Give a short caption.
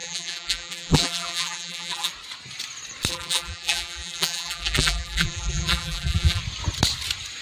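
Thin dry twigs snapped by hand one after another: a dozen or more sharp, irregular cracks.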